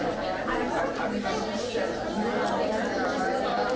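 Many people talking at once: an indistinct, continuous chatter of overlapping voices with no single voice standing out.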